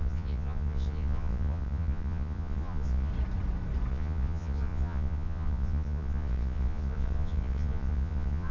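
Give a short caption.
Cabin noise of a Bombardier CRJ1000 taxiing: steady low rumble from its rear-mounted jet engines and rolling airframe, with a steady hum and no rise in power.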